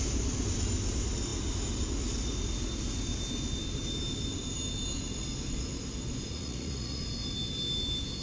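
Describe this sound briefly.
Train rolling past on the rails with a steady low rumble of wheels on track.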